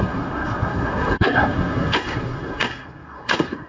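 Hammer blows on metal, five sharp strikes with a short ring after each, spaced under a second apart apart from a longer gap after the first.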